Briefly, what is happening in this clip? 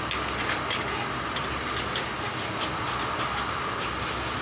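Freight wagons of a long SCT train rolling past: a steady rumble with a low drone, sprinkled with irregular sharp clicks and ticks from the wheels and couplings.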